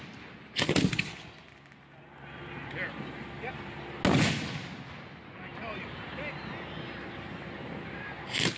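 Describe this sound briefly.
Fireworks cakes firing.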